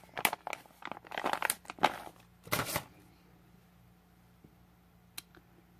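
Small plastic zip-lock bag crinkling and rustling in the hands as it is opened and handled, in a quick run of sharp crackles. The crinkling stops about halfway, leaving only a single small tick near the end.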